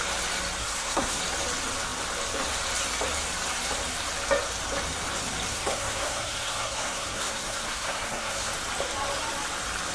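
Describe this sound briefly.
Sliced onions, green chillies and ginger garlic paste sizzling steadily in hot oil in a nonstick pan, stirred with a wooden spatula that gives a few light knocks now and then.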